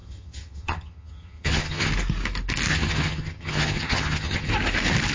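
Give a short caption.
Wet aquarium filter cartridges being handled, with water dripping off them and scattered light clicks and knocks as they are squeezed and set down on tile.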